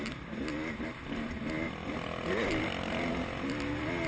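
Motocross bike engine revving up and down repeatedly with the throttle while riding, picked up close by a camera on the bike, with the loudest surge of revs about halfway through.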